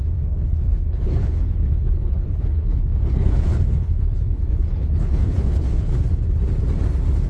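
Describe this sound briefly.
Vehicle driving.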